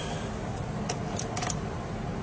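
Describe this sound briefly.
Small, sharp, scattered clicks and taps of fingers handling a tiny screw against the metal frame of a laptop LCD panel, over a steady low background noise.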